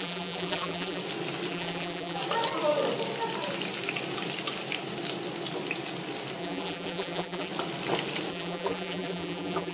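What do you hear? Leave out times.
Chicken pakoda pieces deep-frying in hot oil in a kadai.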